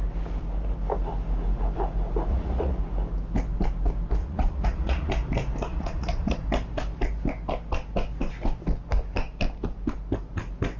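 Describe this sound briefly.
Scalp massager brushes scrubbing over hair and skin.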